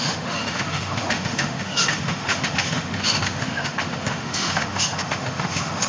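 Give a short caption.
Loaded cane bins of a narrow-gauge sugar cane train rolling past at steady speed: a continuous low rumble with many sharp clicks and clanks from the wheels and couplings.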